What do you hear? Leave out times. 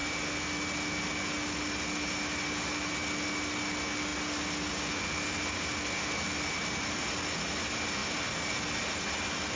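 Wood pellet plant's rotary drum dryer line running: a steady, loud machine noise with a constant high-pitched whine over it.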